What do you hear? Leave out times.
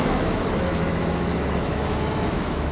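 Mercedes-Benz O405N1 city bus running on a ride, its diesel engine heard from inside the passenger cabin as a steady drone.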